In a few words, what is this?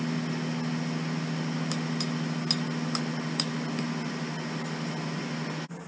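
machine hum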